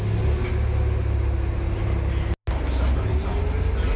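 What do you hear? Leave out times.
Volvo B7TL double-decker bus's six-cylinder diesel engine running on the move, heard from the lower deck, its note rising and falling as the bus pulls and eases off.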